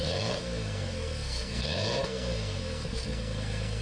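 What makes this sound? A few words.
truck exhaust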